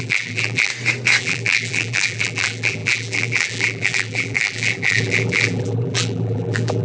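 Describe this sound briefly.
Pepper grinder being twisted to crack pepper.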